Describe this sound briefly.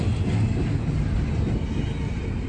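Double-stack intermodal freight train rolling past.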